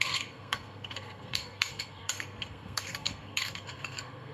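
Metal spoon scraping and tapping against a small bowl as ginger-garlic paste is scooped out onto raw meat: a run of irregular light clicks and clinks.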